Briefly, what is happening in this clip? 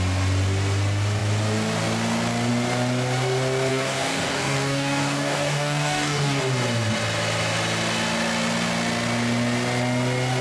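Honda Civic four-cylinder engine running under load on a chassis dyno.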